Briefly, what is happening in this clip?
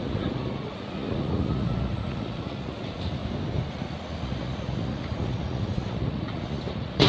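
Wind buffeting the microphone in a steady rumble.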